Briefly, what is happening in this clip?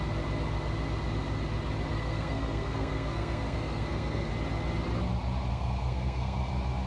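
Boat motor running steadily under way.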